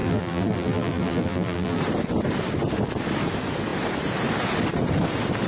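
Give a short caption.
Steady rush of wind on the microphone of a camera carried by a skier running down a groomed piste, mixed with the hiss and scrape of skis on packed snow, swelling and easing through the turns.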